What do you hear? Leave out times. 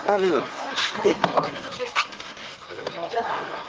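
People talking to a golden retriever.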